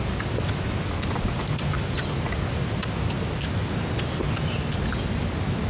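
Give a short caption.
Small, irregular clicks and cracks of brittle velvet tamarind shells breaking and dry twigs snapping as fingers pick and peel the pods.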